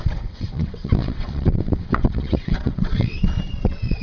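Wind buffeting the microphone on a boat at sea, with uneven rumble and water noise. Near the end, a short high whistle-like tone rises and then falls.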